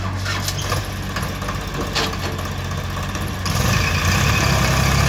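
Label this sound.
diesel engine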